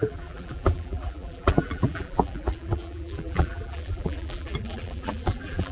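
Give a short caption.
Hands kneading a flour dough in a glass bowl: irregular soft thumps and knocks as the dough is pressed and slapped and the bowl shifts on a wooden board, over a steady low hum.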